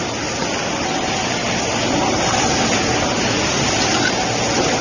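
Steady hiss and hum of a running injection moulding machine for USB cables, with a faint steady tone beneath and a light click about four seconds in.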